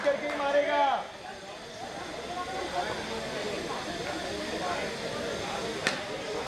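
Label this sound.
cricket players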